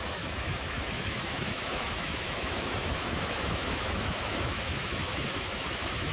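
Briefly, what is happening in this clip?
Tall mountain waterfall cascading down rock slabs: a steady, even rush of falling water.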